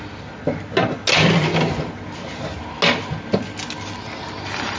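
A few short knocks and clatters of kitchen utensils: several in quick succession with the loudest about a second in, then another about three seconds in.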